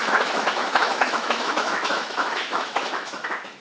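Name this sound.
applause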